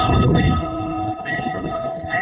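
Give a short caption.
Church bells ringing continuously, struck over and over so that the tones overlap into a sustained peal.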